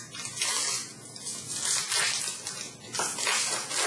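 Foil wrapper of a 2016-17 SP Authentic hockey card pack being torn open and crinkled by hand: a run of short, bright crinkles.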